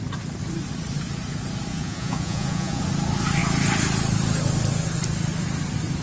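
Low, steady hum of a motor vehicle's engine, growing louder about three and a half seconds in as it passes, then easing off.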